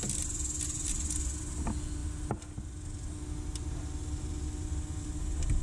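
A steady low rumble and hum, with a few light, sharp clicks of a hand wrench on the alternator's nuts and terminals.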